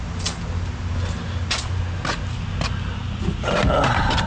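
A few sharp taps, then a rubbery scrape and thump as a car's floor mat is lifted and handled near the end, over a steady low hum.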